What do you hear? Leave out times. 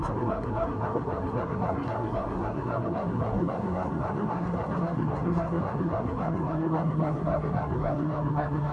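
Airbus A320 power transfer unit (PTU) running continuously, heard inside the cabin: the fast, even, barking drone of the hydraulic pump-motor passing pressure between the green and yellow hydraulic systems.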